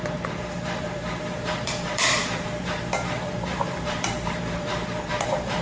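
Light clicks and knocks of a spatula against a plastic container and a ceramic salad bowl as tomato strips are scraped in and stirred, with one sharp knock about one and a half seconds in. A faint steady hum runs underneath.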